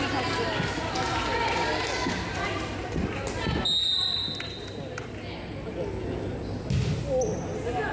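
Volleyballs being hit and bouncing on a gym floor: several sharp thumps, the loudest about three and a half seconds in and again near the end, over girls' voices chattering. A short, steady high-pitched tone sounds about three and a half seconds in.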